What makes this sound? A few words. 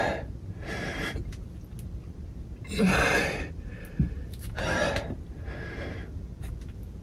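breathing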